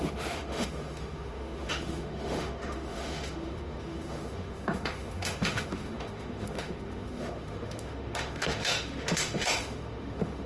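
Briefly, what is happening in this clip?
A cordless drill being handled, not running.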